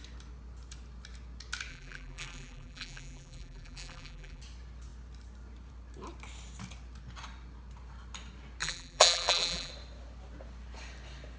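Small plastic clicks and taps of LEGO bricks on a toy monster truck being handled and pried apart, with a louder plastic clatter a little over eight and a half seconds in.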